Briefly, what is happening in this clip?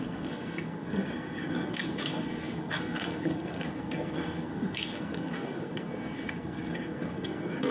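Close-up crunching and chewing of crispy spicy fried chicken, an irregular string of sharp crackles as the crust breaks.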